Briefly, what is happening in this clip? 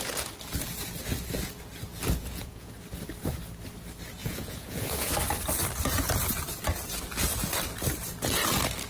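Plastic wrapping crinkling and rustling as it is pulled off a motorcycle body panel by hand. It comes in irregular bursts.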